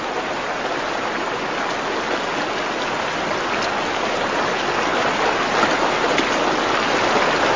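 Steady rush of stream water flowing past the bank, with a few faint clicks in the second half.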